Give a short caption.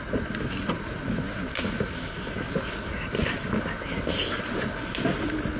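Rainforest insects keeping up a steady, high-pitched buzz, with a few short sharp knocks.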